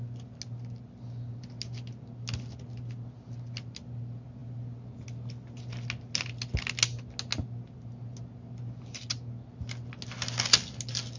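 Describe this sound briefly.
A camera stand being adjusted by hand: irregular clicks and taps from its plastic clamp and metal pole, coming in clusters, over a steady low hum.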